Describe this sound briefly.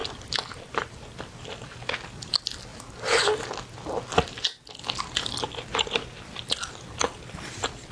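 Close-miked eating of spicy braised chicken: biting meat off a piece and chewing, heard as many short clicks and smacks in irregular clusters.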